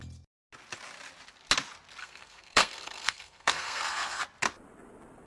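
Aggressive inline skates hitting a stone stair ledge, with several sharp clacks of landings. Near the middle comes a grind of about a second along the ledge, ending in a hard impact.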